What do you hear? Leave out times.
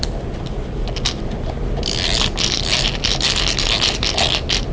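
Screwdriver backing the screw out of the bottom of a Hogue grip on a Smith & Wesson revolver: a few scattered clicks.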